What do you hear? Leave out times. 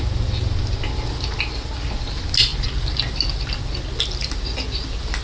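Close-up eating sounds: wet chewing with sharp crackly clicks and snaps while eating raw seaweed and grilled squid by hand.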